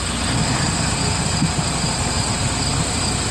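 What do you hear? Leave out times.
Steady chorus of crickets and other insects, with an even pulsing trill over a constant high drone, over a low outdoor rumble. A few short clicks break through.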